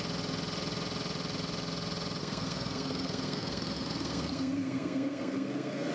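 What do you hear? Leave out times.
LS3 376 cubic-inch V8 with Borla stack fuel injection on an engine dyno. It idles.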